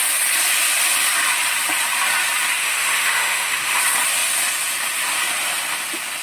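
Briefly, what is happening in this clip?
Food frying in hot oil in a pan.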